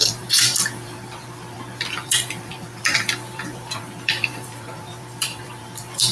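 Someone eating mussels up close: a series of short wet smacks and sharp clicks, roughly one a second, from chewing and handling the mussel shells.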